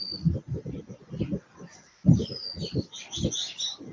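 Birds chirping, short high whistled notes at the start, around the middle and in a quick cluster near the end, heard through a video-call microphone over irregular low thumps.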